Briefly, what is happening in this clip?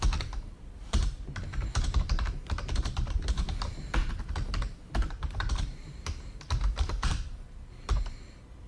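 Typing on a computer keyboard: bursts of rapid keystrokes broken by short pauses.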